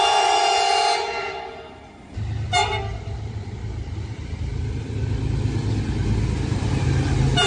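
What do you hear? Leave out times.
A 2800 class locomotive's horn sounding several notes at once.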